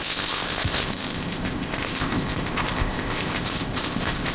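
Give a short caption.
Food packaging crinkling and tearing as it is handled and opened.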